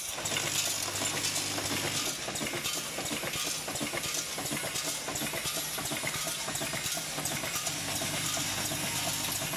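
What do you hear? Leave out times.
High-speed screw packing machine running: a dense, steady metallic clinking and rattling of screws being fed through it.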